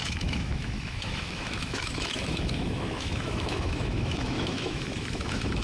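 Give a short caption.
Wind rushing over an action camera's microphone during a fast downhill mountain-bike descent, with tyres rolling over a dirt trail and the bike rattling. Several sharp knocks from hits on the trail stand out.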